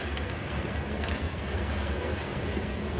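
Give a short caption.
Loaded covered hopper cars of a grain train rolling past: a steady low rumble of steel wheels on rail, with a few faint, irregular clicks.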